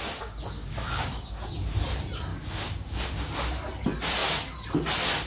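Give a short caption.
Hens and chicks feeding on rice scattered on concrete, with clucking.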